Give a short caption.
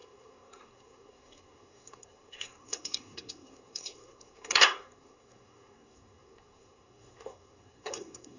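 Intermittent sharp metallic clicks and clinks of hand tools and parts being handled.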